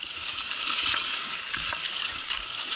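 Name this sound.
sea waves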